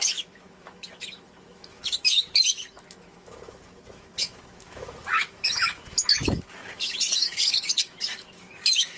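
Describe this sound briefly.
A flock of African lovebirds chattering in long bursts of shrill, rapid chirps and squeaks, with quieter gaps between the bursts and wings fluttering now and then. There are a couple of short knocks.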